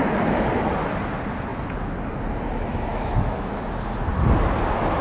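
Street traffic: cars driving along a city road, a steady rush of tyres and engines that swells a little as vehicles pass.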